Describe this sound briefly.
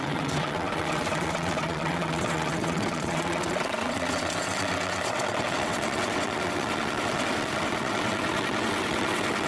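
Case David Brown 995 tractor's three-cylinder diesel engine running steadily as the tractor is driven.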